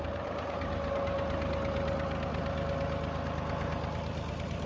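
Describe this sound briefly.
Massey Ferguson 135 tractor engine running steadily under load, driving a sugarcane crusher through its shaft, with a steady whine over the engine's low note.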